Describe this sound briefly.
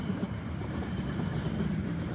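Freight train of container and flat wagons rolling past close by: a steady rumble of steel wheels on the rails with clickety-clack over the rail joints.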